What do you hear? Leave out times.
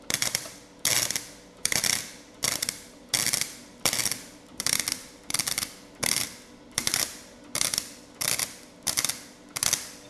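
Gasless flux-core MIG welder (Nagano MIG 130) striking short arcs one after another.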